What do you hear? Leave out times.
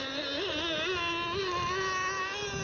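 The 0.28 nitro glow engine of a handmade wooden RC boat running at high revs, a high buzzing whine heard from a distance.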